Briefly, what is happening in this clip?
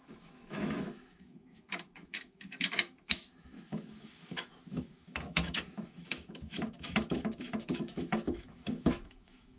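Assembly handling of an ice shuttle's textured side panels and mounting hardware on a wooden workbench: irregular clicks, knocks and rubbing as the parts are turned over, fitted together and set down.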